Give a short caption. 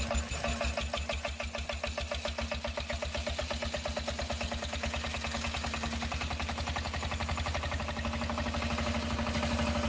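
Deutz diesel engine of a custom motorcycle running with a rapid, even diesel clatter.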